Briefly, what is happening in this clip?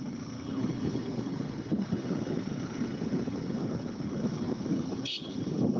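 Motorcycle running along a road with wind noise on the microphone, a steady rumble.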